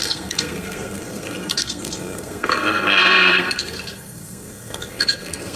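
Small DC motors of a tabletop robot running, their electrical-tape-wrapped axles driving straight on the table surface, with scattered clicks. A louder buzzing stretch comes about two and a half seconds in and lasts about a second.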